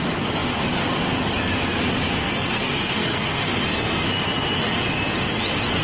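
Steady outdoor ambience: an even rumble and hiss with no distinct event, and a few faint high chirps near the end.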